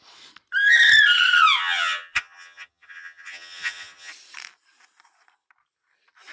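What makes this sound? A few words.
voice, slime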